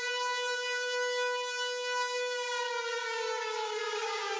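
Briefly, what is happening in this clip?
Civil defense (air-raid) siren in one slow wail.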